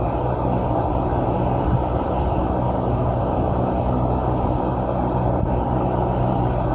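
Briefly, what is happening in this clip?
Steady, loud low drone with a constant hum underneath.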